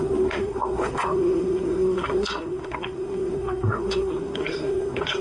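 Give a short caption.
Eating sounds: chewing with sharp wet clicks and soft squishes as fingers pull apart tilapia stewed in coconut milk, scattered irregularly over a steady low hum.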